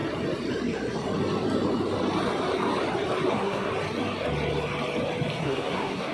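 Water of a small cascade on a rocky hill river rushing over boulders, steady and unbroken.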